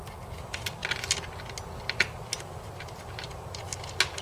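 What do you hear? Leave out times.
Irregular light metallic clicks and clinks of metal parts being handled on a boat seat's aluminium mounting plate and slide bracket, over a steady low background hum.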